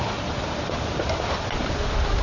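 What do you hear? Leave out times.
Irregular small metallic clicks and ticks as a knurled metal retaining ring is fitted and threaded by hand onto a tractor fuel filter's sediment bowl, about a dozen in all.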